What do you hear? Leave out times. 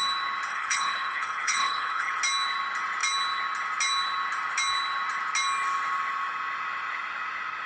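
LokSound v4 DCC sound decoder in an HO scale SD45T-2 model locomotive, playing through the model's small speaker.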